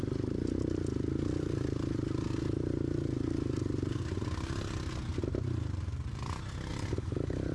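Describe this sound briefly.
Pit bike engine running, its revs shifting slightly up and down.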